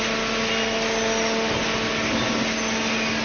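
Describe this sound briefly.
Horizontal hydraulic cardboard baler and its feed line running, a steady industrial drone with several constant hum tones over a dense mechanical noise.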